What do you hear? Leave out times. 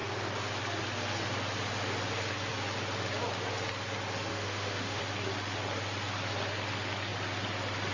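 Steady rush of water churning into a large aquarium holding tank, with a low steady hum from the tank's pumps underneath.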